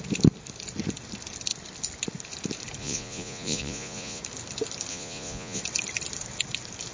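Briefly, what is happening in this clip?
Underwater sound through a submerged camera during snorkeling: irregular muffled thumps of water pushed by kicking swim fins.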